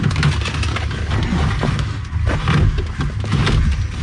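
Handling noise of hands working loose wiring under a car's dashboard: scattered small clicks and rustles over a low rumble, with one louder knock a little past halfway.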